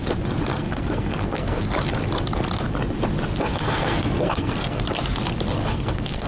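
A person chewing a mouthful of fries close to the microphone, with many small wet mouth clicks and smacks scattered throughout.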